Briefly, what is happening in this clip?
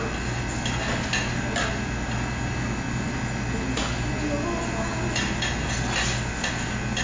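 Light clinks and taps of kitchen utensils and dishes, about ten scattered through, over the steady hum of an air conditioner.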